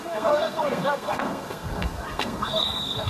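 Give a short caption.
Distant shouting of football players across the pitch.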